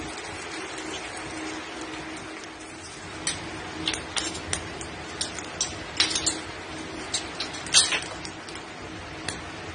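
Scattered light clicks and ticks from the cooking pot over a steady hum, the loudest about seven and a half seconds in.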